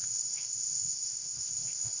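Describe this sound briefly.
A steady, high-pitched chorus of insects, such as crickets or cicadas, trilling without a break, with faint scattered clicks under it.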